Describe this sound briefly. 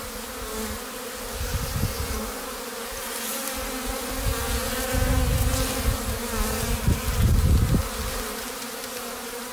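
Honeybees buzzing in a steady low hum around open hives with newly hived swarms.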